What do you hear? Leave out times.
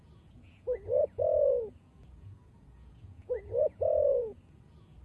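Spotted dove cooing.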